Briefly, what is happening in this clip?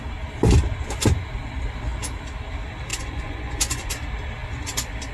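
Handling sounds from making pour-over coffee.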